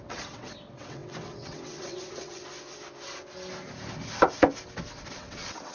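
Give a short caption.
A bristle brush scrubbing a liquid finish into the bare wooden bottom of a drawer in quick, repeated scratchy strokes.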